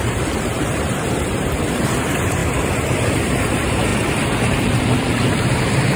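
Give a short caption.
Steady rush of churning white water pouring past a concrete wall, an even noise with a low rumble underneath.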